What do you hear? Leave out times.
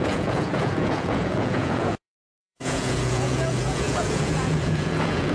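Riding aboard a San Francisco cable car: a steady, loud rumble and clatter of the moving car and street traffic, with passengers' voices in the background.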